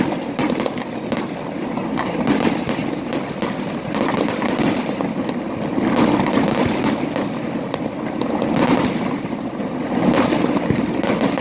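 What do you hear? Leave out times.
Aerial firework shells bursting in a rapid, irregular run of sharp bangs.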